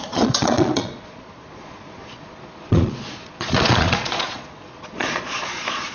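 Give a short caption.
Kitchenware being handled: a few clicks and rubs.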